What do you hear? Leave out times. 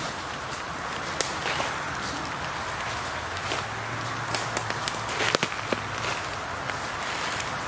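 Footsteps walking through dry leaf litter on a forest floor: irregular short crunches and rustles over a steady background hiss.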